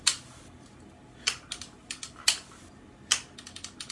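AR-15 safety selector and trigger being worked in dry fire with the bolt locked to the rear: a series of sharp metallic clicks, four loud ones roughly a second apart with fainter clicks between.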